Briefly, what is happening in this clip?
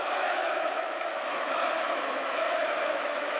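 A large stadium crowd singing and chanting, with four sharp firecracker bangs that echo off.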